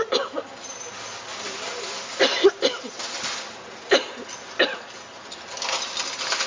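A series of loud, sharp bangs and clanks at irregular intervals, then a fast rattling clatter that builds near the end.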